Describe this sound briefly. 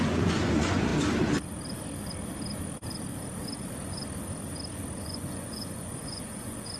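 Freight train of covered hopper cars rolling past, its wheels clicking over the rail joints in a steady rhythm.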